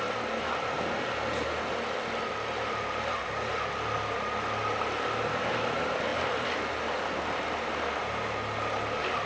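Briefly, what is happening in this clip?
BMW F800GS motorcycle's parallel-twin engine running at a steady pace while the bike is ridden through a rough rock-cut tunnel, with steady road noise.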